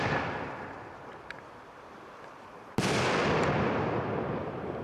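Fireworks display: the sound cuts in loud and fades over a couple of seconds, then a sharp, loud bang about three seconds in is followed by a long fading rumble, with a few small pops in between.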